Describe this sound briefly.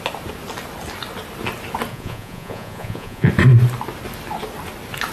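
A man chewing a mouthful of stuffed naan sandwich, with faint, scattered wet mouth clicks.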